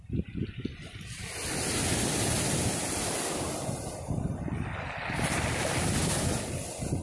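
Sea waves breaking and washing up a shingle beach of rounded pebbles, in two long surges of hiss, the first about one and a half seconds in and the second about five seconds in. Wind buffets the microphone in low gusts at the start.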